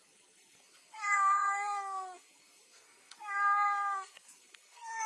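Black cat meowing three times, each meow about a second long and falling slightly in pitch, the first the longest.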